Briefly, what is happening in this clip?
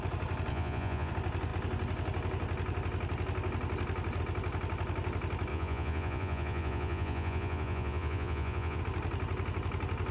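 Tractor engine running steadily at an even speed, with a fast, regular low throb.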